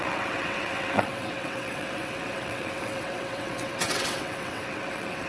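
Multipro MIG-MMA/TIG 160 inverter welder at 50 amps: the welding arc runs with a steady hiss over a constant hum and stops with a sharp crack about a second in. The hum carries on, with a brief hiss about four seconds in.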